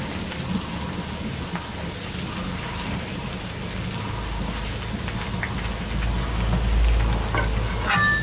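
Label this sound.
sizzling steak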